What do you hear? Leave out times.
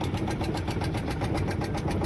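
A boat's single-cylinder diesel engine running steadily under way, with a fast, even beat.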